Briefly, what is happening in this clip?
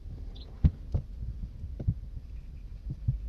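Small bench vise being handled and its jaw closed on the freshly oiled spindle: irregular soft metal knocks and clicks, about eight in all, over a low steady rumble.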